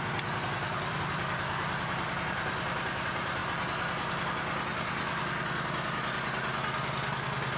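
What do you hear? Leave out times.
A few light clicks.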